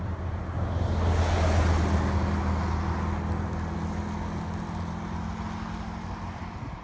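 2017 Ford Raptor pickup with its 3.5-litre twin-turbo EcoBoost V6 driving past and away: a steady low engine hum under tyre noise on asphalt. The tyre noise swells to its loudest about a second in and then slowly fades, and the engine hum drops out near the end.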